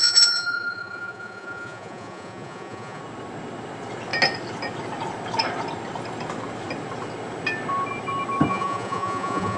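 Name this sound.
wine glass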